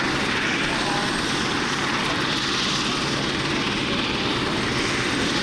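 Airbus Helicopters EC120B Colibri on the ground with its Turbomeca Arrius 2F turboshaft engine running and main rotor turning: a steady, even rotor and turbine noise with a low hum underneath.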